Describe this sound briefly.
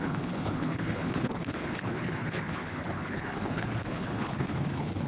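Cats lapping milk from a plastic pet bowl: a fast run of small wet tongue clicks and slurps, with several cats drinking at once, over a low steady background rumble.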